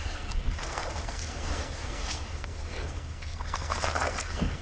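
Water splashing and sloshing as a hooked flounder thrashes at the surface beside a kayak, in several short splashes.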